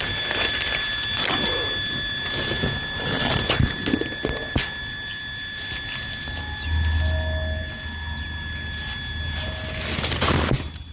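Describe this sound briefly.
Dry leaves and grass rustling and crackling, with scattered sharp crunches.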